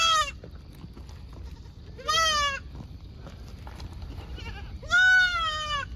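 Goat bleating three times in short, high-pitched calls a couple of seconds apart; the last call, near the end, is the longest and loudest.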